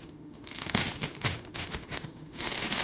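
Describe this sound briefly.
Plastic packaging crinkling and rustling as small parts are handled, with light clicks.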